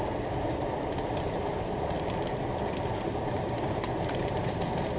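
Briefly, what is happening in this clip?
HO scale model train of log-loaded flatcars rolling along the track: a steady low running noise.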